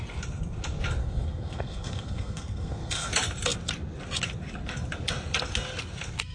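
Cable-tie tensioning gun working a zip tie around a fence sensor: scattered mechanical clicks as the handle is worked, ending in three sharp, louder clicks about half a second apart near the end.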